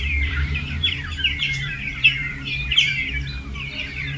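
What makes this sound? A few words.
bird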